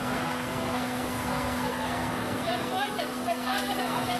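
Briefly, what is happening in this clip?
Steady mechanical hum of a fairground ride's drive machinery running as the ride turns slowly, with faint voices around it.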